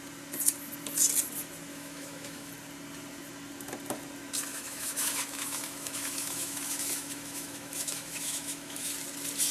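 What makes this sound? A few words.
paper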